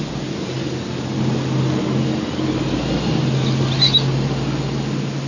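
Steady low hum of a car engine idling, heard from inside the cabin, growing a little louder about one and a half seconds in. A brief faint high squeak comes about three and a half seconds in.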